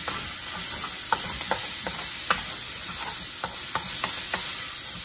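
Chicken and vegetable stir fry sizzling steadily in a hot metal wok as it is stirred with a spatula, with about a dozen irregular clicks of the spatula against the pan.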